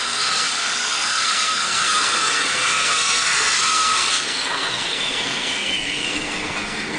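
Hand-held electric saw cutting through a yellowfin tuna carcass, running steadily for about five seconds, then switched off, its motor whining down in pitch as it coasts to a stop.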